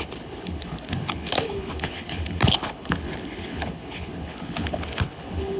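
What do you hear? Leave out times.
A flexible silicone mould being peeled and flexed off a cured clear resin piece: crinkly tearing and rustling, with sharp snaps and clicks scattered through.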